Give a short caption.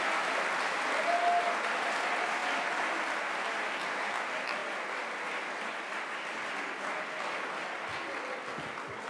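Audience applauding.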